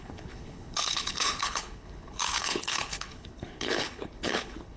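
Chihuahua snarling and snapping its teeth: short raspy bursts full of clicks, coming in about five clusters starting about a second in.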